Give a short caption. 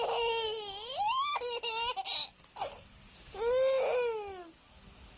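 Young child laughing and squealing in a high voice.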